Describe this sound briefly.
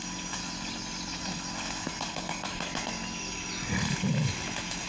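A young gorilla breaking and bending branches in a tree to build its sleeping nest: a sharp crack.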